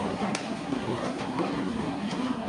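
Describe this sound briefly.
Container wagons of a departing freight train rolling past close by and gathering speed, their wheels clacking over rail joints with many sharp clicks over a steady rumble.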